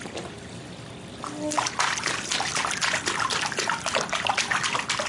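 Shallow water in an above-ground pool being splashed by hand, a quick run of splashes starting about one and a half seconds in.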